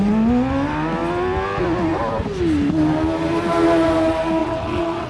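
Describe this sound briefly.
High-revving race vehicle engines. One accelerates hard.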